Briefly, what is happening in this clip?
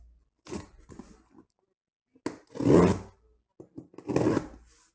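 A dull knife blade slitting the packing tape along the seam of a cardboard case, in about ten short scraping strokes with rustles of cardboard.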